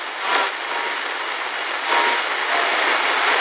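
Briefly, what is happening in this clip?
Radio static hissing as a radio is tuned between stations, with several clicks and a few brief tones breaking through.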